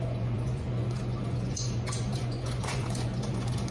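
A steady low hum with scattered crackles of a plastic candy wrapper being handled, the loudest about two and three seconds in.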